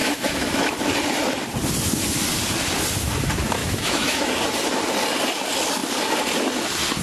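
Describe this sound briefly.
Wind buffeting the microphone and the scraping hiss of a rider sliding fast over packed snow, steady and loud, with low rumbling gusts that come and go.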